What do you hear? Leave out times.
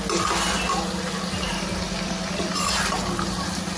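Chicken frying in its own released oil in a pan over a low flame, stirred with a utensil: a soft sizzle under irregular scrapes and clinks of the utensil against the pan.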